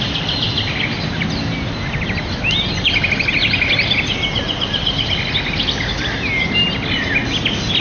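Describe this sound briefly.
Many birds singing at once in a spring evening chorus by a river.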